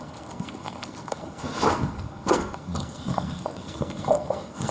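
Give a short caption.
American Bully dog eating raw satin balls (ground beef mixed with oats and cereal) off a rubber crate mat: irregular wet chewing and smacking, broken by a handful of sharp clicks or knocks.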